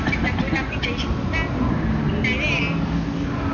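Indistinct voices over a steady low rumble of room noise, with a brief wavering high tone about two and a half seconds in.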